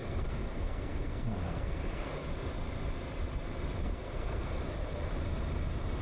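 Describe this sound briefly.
Riding sound of a Suzuki GSX-8S's 776 cc parallel-twin engine, mixed with steady wind rush on the microphone.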